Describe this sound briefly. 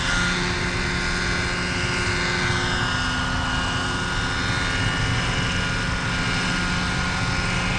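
Electric Vario Airwolf scale RC helicopter's motor and rotors whining steadily in flight and on landing.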